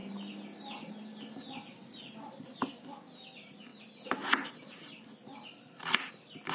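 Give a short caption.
Kitchen knife cutting a raw potato into cubes on a wooden cutting board, the blade knocking sharply against the board in irregular strokes.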